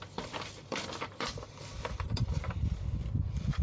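Sheets of A4 paper rustling and crinkling as they are handled and folded by hand. There are a few sharp crackles about a half and one and a half seconds in, then steadier rustling with a low rumble of handling noise.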